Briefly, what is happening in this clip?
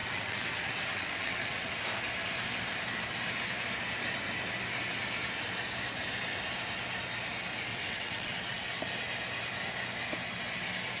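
Model freight train running on a layout: a steady hum and rolling hiss.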